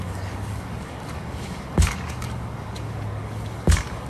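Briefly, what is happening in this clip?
Lacrosse ball hitting a pitchback rebounder and coming straight back to the stick in a quick-stick drill.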